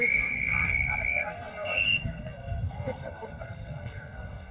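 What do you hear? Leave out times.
Umpire's whistle.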